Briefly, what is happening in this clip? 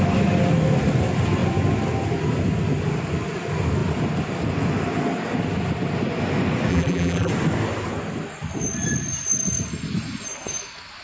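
Diesel engine of a Mercedes-Benz 1570 city bus heard from inside the passenger cabin, pulling with its pitch rising and falling.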